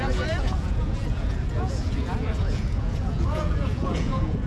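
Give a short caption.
Street ambience: scattered voices of passers-by talking over a steady low rumble.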